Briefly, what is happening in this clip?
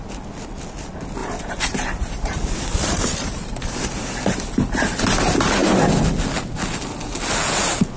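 German Shepherd dog snuffling and moving close by: irregular short raspy rustles.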